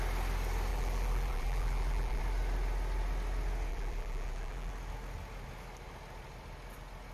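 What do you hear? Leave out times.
Diesel engine of a MAN TGS 26.460 truck idling steadily, a 12.4-litre inline six-cylinder.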